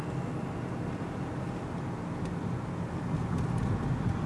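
Steady low rumble of a car heard from inside the cabin while driving at town speed: engine and tyre noise with no other event standing out.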